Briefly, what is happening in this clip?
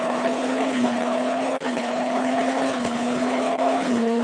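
4x4 vehicle engine running and revving, its pitch rising and falling.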